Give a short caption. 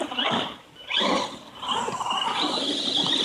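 Brushless electric motors of Axial SMT10 RC monster trucks running on 3S, whining up and down in pitch as the trucks spin their tyres through snow.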